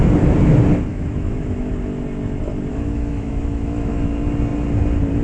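A motorcycle on the move, with loud rushing wind and engine noise. About a second in this drops abruptly to a quieter, steady engine hum.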